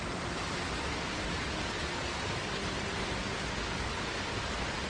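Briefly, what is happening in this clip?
Rushing water of a mountain headwater stream, a loud, steady wash of noise without a break.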